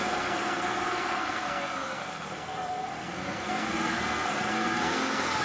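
Mazda MPV's 3.0 L V6 engine running and being given a little gas, its note dipping about two seconds in and climbing again near the end. The engine is run up while exhaust back pressure is measured at the O2 sensor port to check for a clogged catalytic converter.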